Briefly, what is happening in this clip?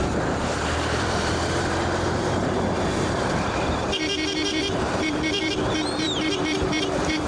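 Many motorcycle engines running, with wind noise on the microphone.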